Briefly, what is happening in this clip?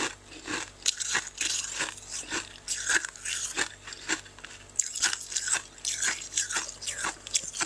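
Thick freezer frost crunching in a quick, irregular run of sharp crunches.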